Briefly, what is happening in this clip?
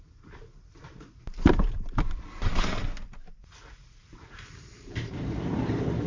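A string of separate thuds, knocks and rustles from gear being handled and loaded into a pickup truck, with door-like thunks among them.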